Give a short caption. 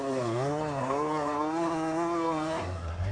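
Engines of modified off-road trial jeeps revving up and down repeatedly under load on a steep dirt climb.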